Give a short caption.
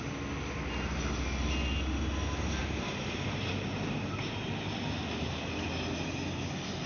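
Twin-turboprop engines of an ATR 72-500 airliner droning steadily on landing approach.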